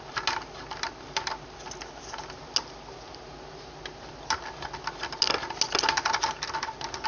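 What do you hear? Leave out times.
Handling noise.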